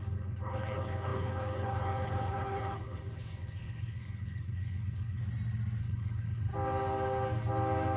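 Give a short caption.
Air horn of an approaching CSX freight locomotive sounding for a grade crossing: a chord of several notes blown in long blasts.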